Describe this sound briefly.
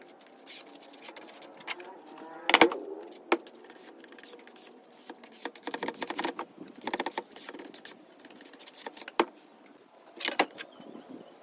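Contact adhesive being applied for HPL laminating: a run of short, irregular hissing and scraping strokes from spraying and brushing the glue.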